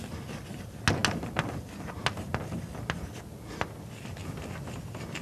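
Chalk writing on a blackboard: a string of sharp chalk taps and short scratches as letters are written, loudest a little over half a second in, over faint room hum.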